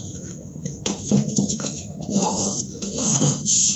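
Stiff buckram interlining being folded lengthwise and smoothed flat by hand on a table: faint rustling with a few light taps.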